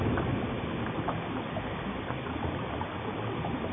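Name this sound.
stream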